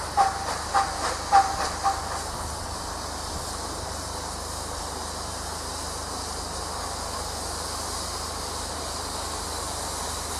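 Tank steam locomotive pulling away: about five sharp exhaust chuffs, roughly two a second, fade out about two and a half seconds in. A steady hiss of steam and a low rumble remain.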